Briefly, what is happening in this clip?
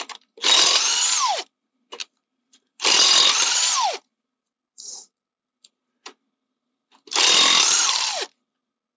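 Cordless impact wrench with a 19 mm socket undoing a van's wheel nuts.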